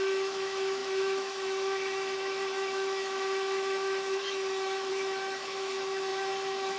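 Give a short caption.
Festool random orbital sander running steadily on a zelkova wood slab, a constant motor whine over the hiss of the abrasive pad on the wood.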